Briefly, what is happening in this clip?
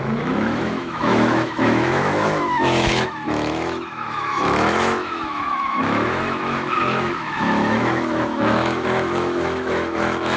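A car doing donuts: its engine revving hard, pitch rising and falling over and over, while the rear tyres screech continuously on the pavement as they spin and smoke.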